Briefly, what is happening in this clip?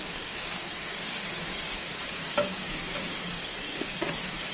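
Forest insects, cicadas, droning on one steady high-pitched tone over a hiss of background noise, with a few faint knocks.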